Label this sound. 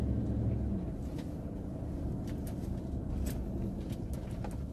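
car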